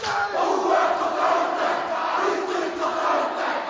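A crowd of rugby fans shouting together in a loud, sustained group chant that swells up shortly after the start.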